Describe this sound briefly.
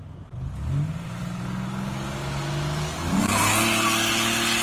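Buick Grand National's turbocharged 3.8-litre V6, breathing through a 4-inch single exhaust, driving by with a steady exhaust drone.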